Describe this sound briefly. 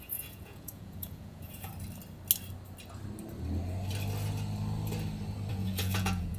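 Burning sticks being pulled out of a Bushbuddy twig stove with wooden tongs to lower the heat under the rice pot: scattered clicks and clinks of wood against the metal stove.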